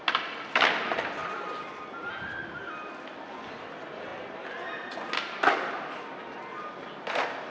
Part Third Floor, Belfast, UK - Arthur Square
Recording of an individual gospel preacher while skateboarders, pedestrians, and a flautist. The public setting resembles some of the pre-covid conditions of what I remember, an intertwined community of sounds.